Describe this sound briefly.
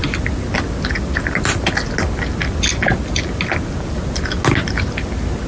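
A cat crunching dry kibble from a dish: faint, irregular crisp crunches.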